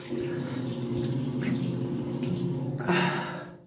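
Tap water running and splashing as a face is rinsed by hand, with a louder splash about two and a half seconds in, after which the water sound stops.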